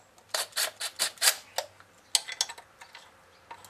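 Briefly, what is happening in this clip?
Hand socket ratchet clicking in quick runs as bolts are driven and tightened, with scattered single metal clinks of tools and parts.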